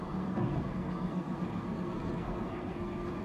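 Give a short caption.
Steady road and engine hum inside a moving car, picked up by a dash camera's microphone.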